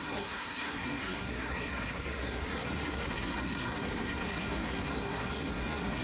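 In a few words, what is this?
freight train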